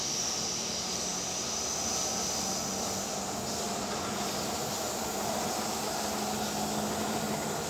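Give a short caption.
An Athens Metro Line 1 electric train running along the track, heard from inside the carriage: a steady rumble.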